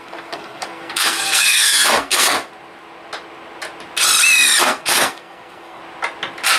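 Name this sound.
impact driver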